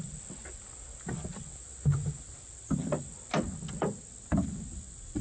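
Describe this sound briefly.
Footsteps on wooden deck boards: a string of dull thuds at an uneven walking pace. A steady high insect trill carries on behind them.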